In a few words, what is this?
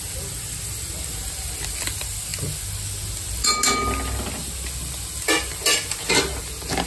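cooking pot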